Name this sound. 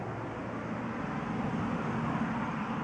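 background noise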